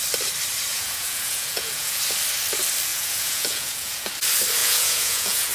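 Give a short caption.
Beef and broccoli sizzling in a steel wok while a metal ladle stirs and scrapes against the wok, with small clinks.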